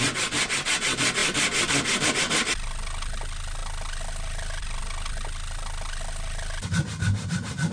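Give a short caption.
Japanese ryoba pull saw crosscutting a thick mahogany blank by hand, in rapid rhythmic strokes.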